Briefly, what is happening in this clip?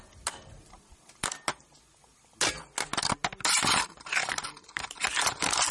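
A camera being lowered down a deep ventilation shaft knocking and scraping against the shaft wall.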